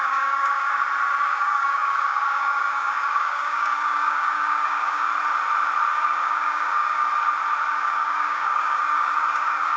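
Zimo MS450P22 sound decoder in a Roco model of the ÖBB 1670 electric locomotive, playing through its single small 15×11 mm speaker: a steady electric-locomotive running sound of several humming and whining tones over a hiss. A low hum shifts slightly about three seconds in.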